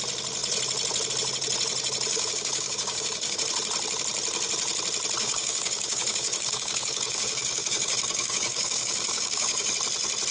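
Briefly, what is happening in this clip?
Homemade high-speed hybrid hot-air (Stirling-type) engine built from tin cans, running fast with a steady rapid mechanical clatter.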